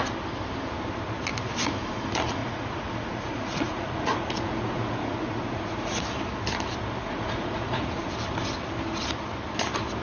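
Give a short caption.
Paper-stock tarot cards slid one at a time off a hand-held deck.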